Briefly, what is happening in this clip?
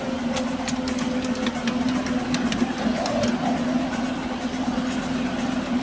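Ride-on miniature railway train running along its track, heard from aboard a passenger car: a steady rumble of wheels on rail with scattered light clicks.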